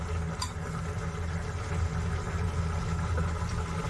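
Steady low mechanical hum, like an electric motor running, with one light utensil clink about half a second in.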